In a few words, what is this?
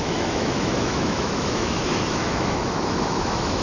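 rushing noise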